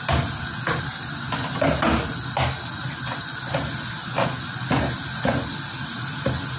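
Spatula knocking and scraping against a non-stick pan while stirring noodles, a series of irregular sharp clicks, the loudest about one and a half to two and a half seconds in.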